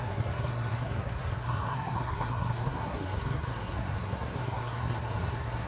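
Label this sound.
animal call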